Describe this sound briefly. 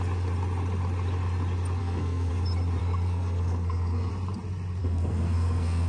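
Heavy diesel engine of earthmoving machinery running with a steady low drone.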